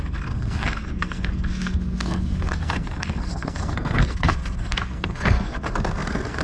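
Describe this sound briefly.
Sheets of paper rustling and crinkling as they are handled, with scissors snipping through a printed paper sheet in quick, uneven cuts.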